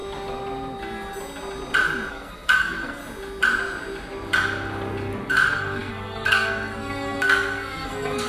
臺灣戲曲中心, Taipei City, Taiwan - before the performance
The instrument was tuned before the performance